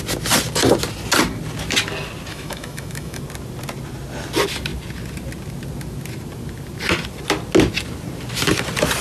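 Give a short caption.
Heavy cardstock paper petals rustling and crinkling as hands press and handle them, with scattered sharp taps and clicks.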